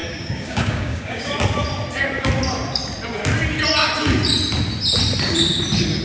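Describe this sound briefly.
Basketball bouncing on a hardwood gym floor during a pickup game, with sharp knocks of the ball scattered through, under players' indistinct voices calling out across the court.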